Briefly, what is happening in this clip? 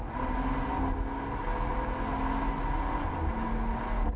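BMW M140i's tuned turbocharged straight-six with an aftermarket valved exhaust, heard from inside the cabin under hard driving on track. The engine note climbs in pitch and drops back again and again as it runs up through the revs and changes gear.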